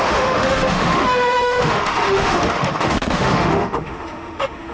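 A vehicle horn sounding over loud, harsh dashcam noise during a close head-on pass, the noise dropping away about four seconds in.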